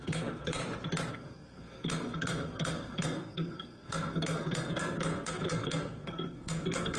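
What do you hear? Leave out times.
Stainless steel Stirling engine hot cap being rapped and worked back and forth on a brass lathe mandrel to free it.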